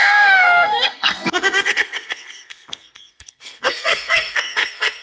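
A man's loud, drawn-out yell lasting about a second and dropping in pitch at the end, then fast, rhythmic laughter that fades, pauses briefly past the middle, and starts up again.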